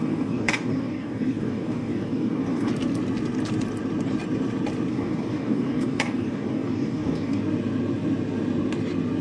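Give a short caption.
Canned pinto beans and their liquid poured from a can into a slow cooker of diced onions, with several short sharp knocks of the can against the pot. A steady low hum runs underneath.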